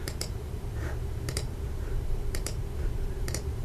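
Four faint computer-mouse clicks, each a quick press-and-release double tick, spaced about a second apart, over otherwise quiet room tone.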